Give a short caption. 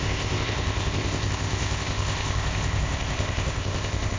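Yamaha MT-10's crossplane inline-four engine idling steadily, fitted with a de-cat link pipe in the exhaust.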